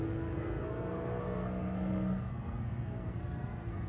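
An engine running and revving: its note climbs slowly, then drops suddenly a little past halfway.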